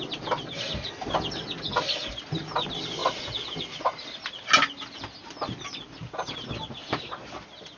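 Chickens clucking, with a steady run of short, quick, high peeps. Scattered small clicks and one sharper snap come about four and a half seconds in.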